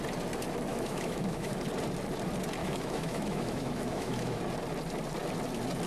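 Heavy rain pelting a vehicle's windows and roof, heard from inside the cab as a loud, steady rush with a low rumble beneath and fine patter on top. It cuts off suddenly near the end.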